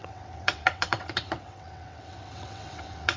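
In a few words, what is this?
remote control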